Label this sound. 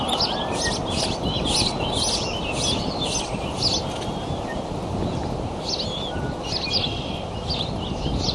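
birds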